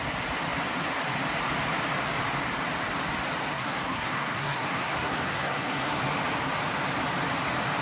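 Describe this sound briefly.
Steady rain falling, an even hiss that holds without let-up.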